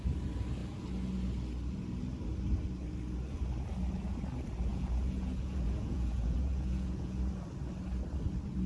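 Motorboat engine running steadily with the boat under way.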